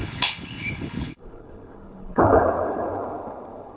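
Katana cutting at a hanging coconut: a sharp crack about half a second in, then a sudden hit about two and a half seconds in followed by a rush of sound that fades away.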